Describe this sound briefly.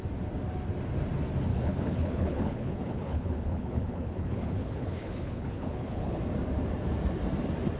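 BNSF intermodal freight train passing close by: the steady, loud rumble of steel wheels on rail from double-stack well cars and trailer-carrying spine cars.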